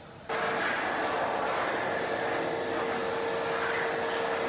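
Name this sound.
hand dryer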